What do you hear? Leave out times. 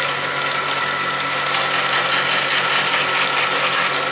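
Motor-driven wood lathe running with a steady hum while a hand-held chisel cuts into a small spinning spindle of soft pale wood, shavings scraping and spraying off.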